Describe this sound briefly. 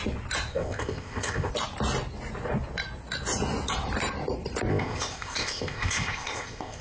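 Eating utensils clicking and clinking against ceramic bowls and plates as food is eaten, many quick irregular taps.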